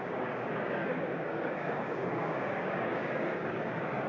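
Steady background noise of a large hall, with an indistinct murmur of voices.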